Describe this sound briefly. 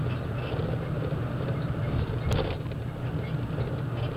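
Steady low drone of a bus's engine and road noise heard from inside the passenger cabin.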